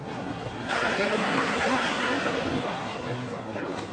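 Street traffic: a motor vehicle passes close by, its road noise swelling about a second in and easing near the end, with passers-by talking.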